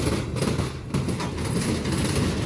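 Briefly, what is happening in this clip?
EMD GP38-2 diesel locomotive.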